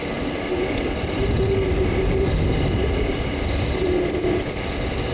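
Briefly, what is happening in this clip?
Night insect chorus.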